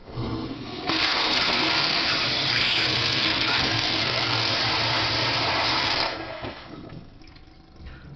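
Tankless high-pressure flushometer toilet flushing. A loud rush of water through the rim jets starts about a second in and runs for about five seconds, then dies away to a quieter flow of water swirling down the drain.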